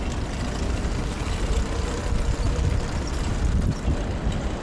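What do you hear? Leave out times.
Steady rumble of city road traffic.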